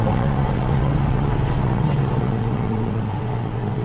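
Steady drone of woodshop machinery running: the vertical belt sander's motor and the dust collection system, with no wood against the belt.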